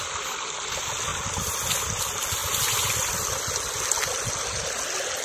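Shallow water trickling and sloshing in a flooded rice-paddy channel, stirred by a man wading and working his hands in it. A steady hiss runs under soft, irregular low sloshes and small knocks.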